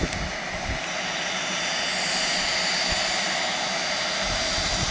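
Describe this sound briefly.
Business jet taxiing close by.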